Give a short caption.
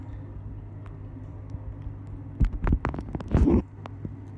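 Water splashing and sloshing close to a phone's microphone in a small swimming pool, with knocks from handling.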